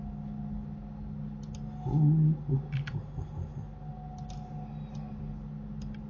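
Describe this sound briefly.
Scattered clicks of a computer mouse and keyboard while editing a 3D model, over a steady low hum.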